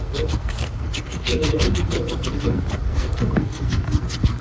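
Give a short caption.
Guinea pig chewing celery.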